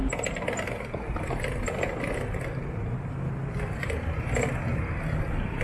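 Bicycle freewheel and drivetrain ticking and rattling irregularly as the bike moves off, over a low hum of city traffic.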